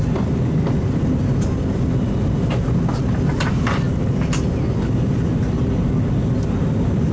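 Airbus A330-200 cabin noise heard from an economy seat: a loud, steady low rumble of the engines and airflow, with a few faint light rattles.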